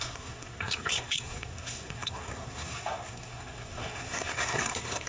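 African soft-furred rats rustling and scratching about in shredded newspaper bedding. A few short, sharp high sounds come about a second in, and a longer stretch of paper rustling with small clicks comes near the end.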